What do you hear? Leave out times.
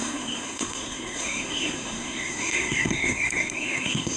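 Swiss Army knife blade cutting into a wooden spoon blank.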